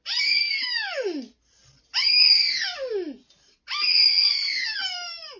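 Three high-pitched vocal squeals, each sliding down in pitch over a second or so, with short pauses between them.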